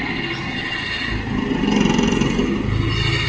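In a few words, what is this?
car engine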